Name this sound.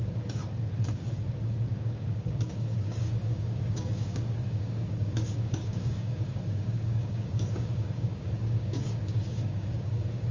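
spatula in pan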